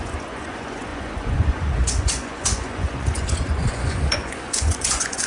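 Crisp golgappa (pani puri) shells being cracked open with the fingers and crunched while eaten: a scatter of sharp crackling clicks, grouped about one and a half seconds in and again near the end, over dull low bumps.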